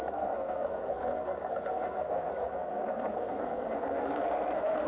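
V6 outboard motor running steadily, slowly growing louder.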